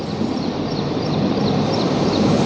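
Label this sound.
rumble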